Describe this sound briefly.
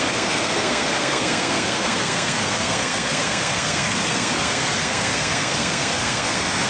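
Rocky mountain stream and small waterfall cascades rushing loudly and steadily.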